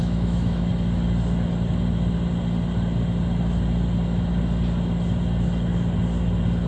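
A steady low mechanical hum with a constant low tone and rumble, unchanging throughout.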